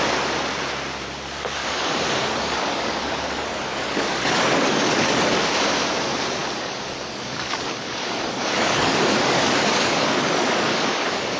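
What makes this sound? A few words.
ocean waves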